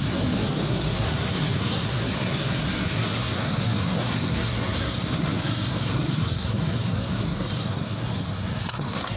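Steady low rumbling outdoor background noise, with a few short clicks near the end.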